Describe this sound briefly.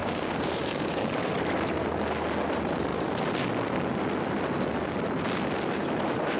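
Steady, loud rush of wind and road noise from a car driving at speed, with wind buffeting the microphone.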